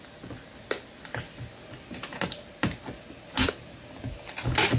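Scattered small clicks and taps as a replacement laptop battery pack is handled in an opened ASUS X202E notebook and its wire connector is worked toward the socket on the motherboard. The loudest click comes about three and a half seconds in, with a short cluster of clicks near the end.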